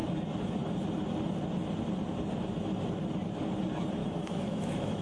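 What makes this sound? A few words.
jet engine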